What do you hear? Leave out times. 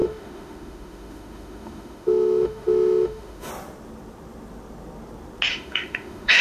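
Phone's outgoing video-call ringing tone.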